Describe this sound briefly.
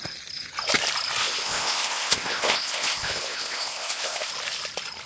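A dog splashing and running through a shallow rainwater puddle.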